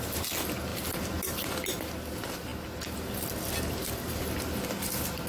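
Metal fork clinking and scraping against a bowl while stirring and spearing dressed salad: sharp, irregular clicks a few times a second at most, over a low steady hum.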